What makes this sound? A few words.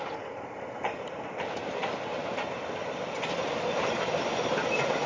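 freight train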